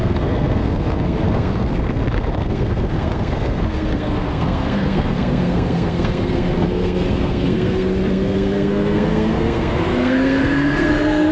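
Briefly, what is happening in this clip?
Sport motorcycle engine heard on board at track speed: its note falls off when the throttle is closed and climbs again under acceleration.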